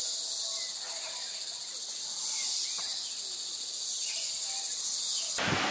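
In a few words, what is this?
insects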